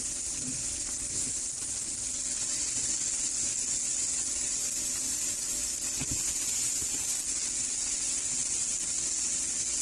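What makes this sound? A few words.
frying pan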